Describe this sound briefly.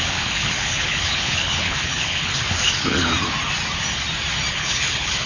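A large flock of birds chattering, a dense din of many overlapping high calls, over a low steady rumble.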